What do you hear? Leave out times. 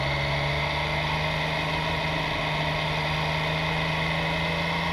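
Yamaha Tracer 900's 847 cc inline three-cylinder engine under way. Its revs rise several times, dropping back in between.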